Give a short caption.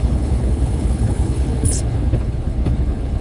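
Car driving along a road, heard from inside the cabin: a steady low rumble of engine and tyres, with a few faint ticks.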